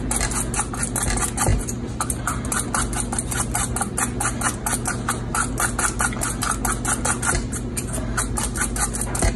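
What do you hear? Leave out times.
A blade peeling the skin off a Granny Smith apple, in quick short scraping strokes in bunches, over a faint steady low hum.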